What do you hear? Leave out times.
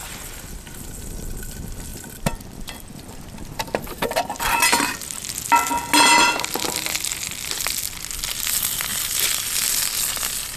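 Food sizzling as it fries in a pan.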